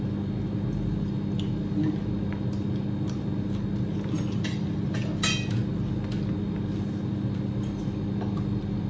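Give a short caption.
Fork and spoon clinking and scraping against plates while eating, in scattered short clicks, over a steady low hum.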